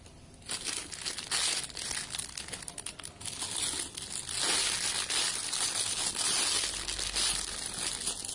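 Clear plastic bags crinkling as squishy toys in them are picked up and handled. The crinkling is irregular and starts about half a second in.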